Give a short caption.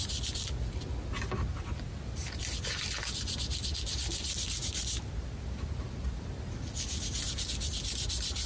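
Fingertips rubbing gold metallic wax over an embossed paper panel, bringing out the embossing.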